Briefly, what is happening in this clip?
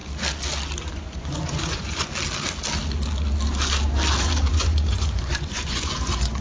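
Kitchen scissors snipping Vietnamese coriander (rau răm) sprigs into small pieces, a run of short crisp snips mixed with the crinkle of plastic food-prep gloves.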